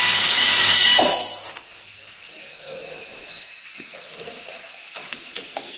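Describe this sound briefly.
Pneumatic air ratchet running at speed as it spins cylinder-head bolts out of a lawn tractor's aluminum-head engine: a steady whine over a hiss of air.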